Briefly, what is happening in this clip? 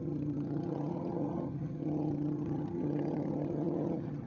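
Sinnis Hoodlum 125cc motorcycle engine pulling under throttle at low speed, running loud and steady.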